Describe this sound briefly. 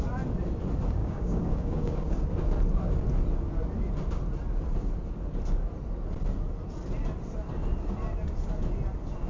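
R188 subway car of a 7 express train running along the track, heard from inside the car: a steady rumble of wheels and running gear.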